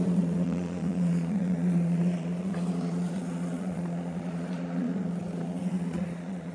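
A motor running with a steady low hum, easing off a little near the end.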